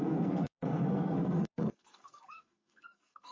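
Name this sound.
car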